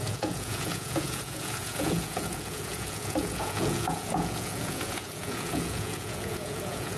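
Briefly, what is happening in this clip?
Sliced onions sizzling in hot oil in a nonstick wok, with a steady frying hiss. A spatula stirs them now and then, scraping and knocking against the pan.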